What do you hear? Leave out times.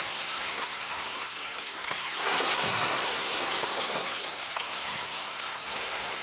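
Water sloshing and trickling in a shallow tank crowded with thrashing catfish, with a few heavier splashes.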